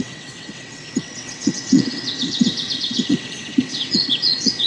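Small birds chirping and trilling: a fast run of repeated high notes from about a second in, then scattered chirps near the end. Soft, short low ticks come at irregular intervals underneath.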